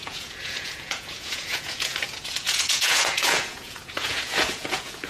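Fabric insulated lunch tote being handled and pulled open: rustling and crinkling of the bag and its lining, with two louder rasps about two and a half seconds in.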